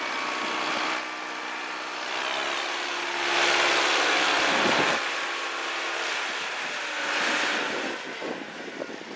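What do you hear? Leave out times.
Diesel engine of a wheel loader running as it pushes snow with a pusher box.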